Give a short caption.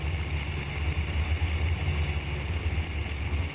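Van's RV-4 light aircraft in flight: its piston engine and propeller running at a steady cruise drone, mixed with wind rushing over the under-fuselage microphone.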